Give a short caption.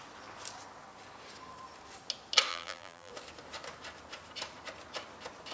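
Clicks and knocks of bolts and hand tools being handled as a new engine mount is bolted down, in three short clusters.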